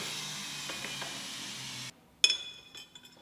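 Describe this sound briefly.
Small handheld rotary tool cutting into a thin metal rod, its motor whine wavering and gliding up and down in pitch as the load changes. A steady hissing noise comes before it.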